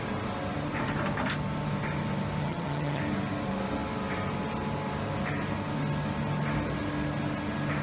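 A 2006 Vogtland HPC Flex V-200 twin-spindle CNC horizontal machining center running, a steady machine hum from its drives. Faint ticks come about once a second, with a sharper click a little under one and a half seconds in.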